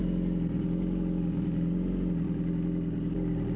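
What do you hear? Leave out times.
BMW S1000RR inline-four engine idling steadily through an aftermarket SC Project exhaust.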